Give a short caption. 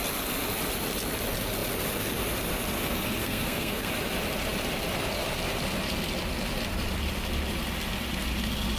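00 gauge model freight train, a WD Austerity steam locomotive and its vans, running along the track: a steady rolling rattle of small wheels on rails.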